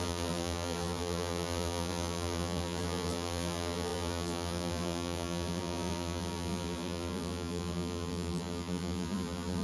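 Bucher Municipal V65 mechanical road sweeper running while it sweeps, its engine and spinning channel brush on the road surface making a steady rushing drone with a faint hum.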